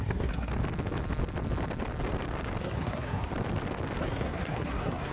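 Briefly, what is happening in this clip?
DJI S800 hexacopter's electric motors and propellers humming.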